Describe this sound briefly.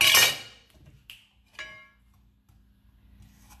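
Cut plantain pieces are dropped into a plastic food processor bowl with scattered knocks and clunks.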